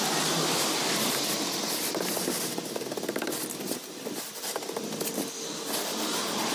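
Wet concrete being packed and spread over wire mesh: scratchy scraping with a few light clicks, busiest about two and three seconds in.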